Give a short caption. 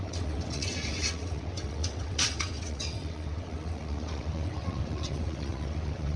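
A metal ladle clinks and scrapes against a metal kadai and a steel serving bowl while fish curry is scooped out. There are a few sharp clinks.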